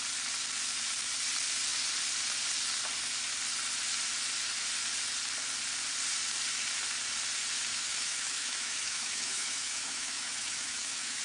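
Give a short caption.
Freshly added wet spinach sizzling in hot oil in a frying pan with onions and nuts.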